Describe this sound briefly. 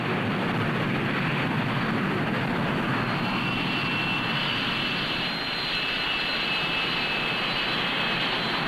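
Jet engines of a four-engine jet airliner running on the ground.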